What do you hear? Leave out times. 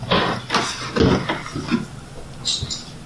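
A door opening and several people's footsteps knocking on wooden steps, irregular and uneven.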